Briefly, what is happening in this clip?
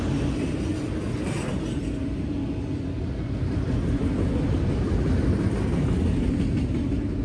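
Enclosed autorack freight cars rolling past close by.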